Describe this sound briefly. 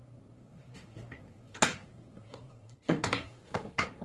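Sharp clinks and taps of metal alternator parts being handled.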